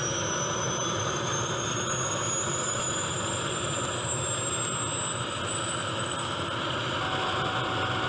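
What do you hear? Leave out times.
Turbine engine of an MD 500-series helicopter spooling up on start, with the rotor turning. A high whine and a lower tone both climb steadily in pitch as the sound grows louder.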